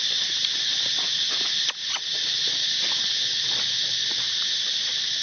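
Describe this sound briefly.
Steady, high-pitched insect chorus.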